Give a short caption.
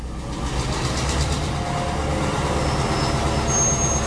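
EMD GP10 diesel-electric locomotive running steadily as it shoves a cut of boxcars. Boxcar wheels roll along the rail.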